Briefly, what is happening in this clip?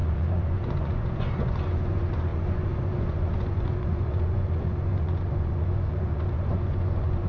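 Inside a city transit bus cruising at highway speed: steady engine drone and road rumble.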